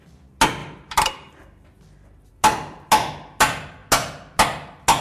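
Rubber mallet striking up at a control-arm bushing bolt to drive it through the subframe and front bushing: nine sharp blows, a pair and then, after a short pause, seven in a steady run about two a second.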